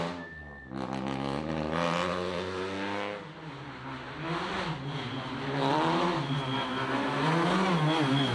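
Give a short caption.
Rally car engines revving up and down in quick repeated cycles as the cars accelerate and brake to warm their tyres, with a few sharp cracks.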